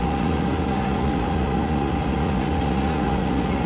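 Steady machinery hum with a constant low drone and a thin steady whine over it, unchanging throughout.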